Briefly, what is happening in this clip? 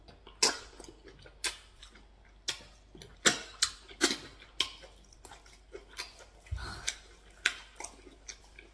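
Close, wet chewing and lip smacking of a man eating pounded yam with ogbono stew and meat by hand.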